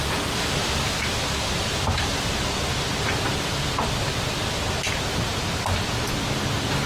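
Hand caulking gun in use: short sharp clicks from its trigger and plunger rod, irregular and about one a second, the loudest about five and a half seconds in, over a steady background hiss.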